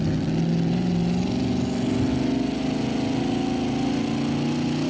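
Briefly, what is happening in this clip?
Pro Modified pulling tractor's engine running flat out as it pulls the sled.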